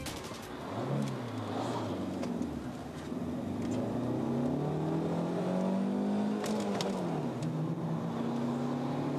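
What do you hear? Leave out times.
Lancia Ypsilon 1.2's four-cylinder petrol engine at full throttle in a 0–100 km/h run, heard from inside the cabin.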